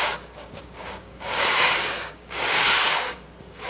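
Edge of a fiddle top section rubbed back and forth by hand across 220-grit sandpaper on a flat board: slow sanding strokes, about one a second, with short pauses between them. The edge is being trued because it is slightly warped and leaves a gap at the joint.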